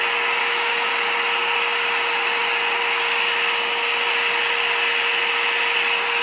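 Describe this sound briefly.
Electric scroll saw running steadily, its blade stroking up and down, with a constant motor hum.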